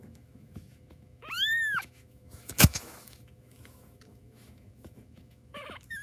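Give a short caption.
A very young kitten mewing.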